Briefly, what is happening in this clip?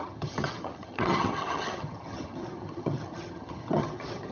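About eight irregular clicks and taps as hands handle small objects and work a laptop.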